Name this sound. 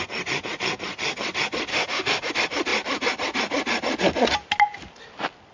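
hand saw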